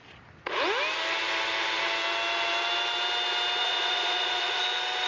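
DeWalt cordless electric chainsaw switched on: its motor spins up, rising quickly in pitch, then runs at a steady high whine for about four and a half seconds. Near the end a sharp crack as the chain strikes the cap of a glass Coke bottle, then the motor cuts off.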